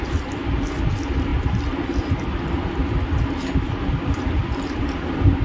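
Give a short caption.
Fingers mixing and mashing rice wet with lime juice on a steel plate: soft wet squishing and faint clicks, over a steady low rumble.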